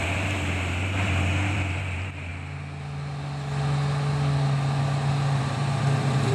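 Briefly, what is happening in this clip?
Heavy diesel truck engines labouring up a steep climb as loaded trucks pass one after another.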